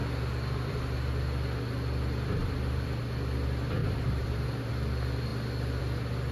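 A steady low mechanical hum with a faint high whine above it, as of machinery running in a closed metal compartment.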